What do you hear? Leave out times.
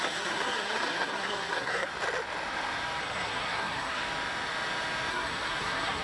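Electric brushless motor and propeller of a Bixler RC plane, heard from the plane's own camera.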